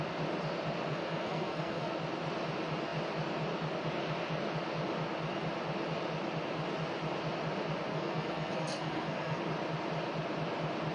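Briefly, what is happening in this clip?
Machinery running steadily: a loud, continuous mechanical noise with a low hum that pulses rapidly and evenly.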